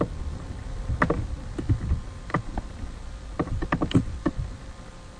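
Computer mouse clicking: a string of short, irregular clicks, some in quick pairs.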